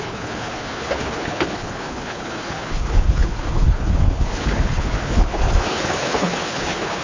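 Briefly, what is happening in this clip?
Wind and ocean waves rushing around a sailing yacht under way in choppy open sea.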